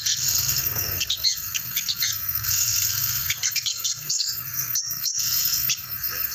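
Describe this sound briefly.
Olive-backed sunbird (sogon) giving its rapid, high-pitched twittering 'ngriwik' chatter, a continuous fast run of chirps used as a lure call to provoke other sogon birds into answering.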